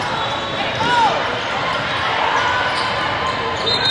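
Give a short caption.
Basketball dribbled on a hardwood court amid shouting voices and crowd chatter, all echoing in a large hall.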